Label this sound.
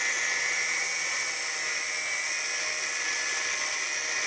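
angle grinder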